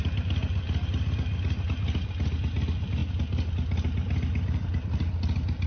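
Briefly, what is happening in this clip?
Harley-Davidson Iron 883's air-cooled 883 cc V-twin engine idling steadily, heard close to the bike, its deep uneven pulsing firing heard through the stock exhaust.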